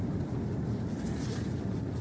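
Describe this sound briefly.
Escalator machinery running: a steady low mechanical hum and rumble, with a few faint clicks now and then.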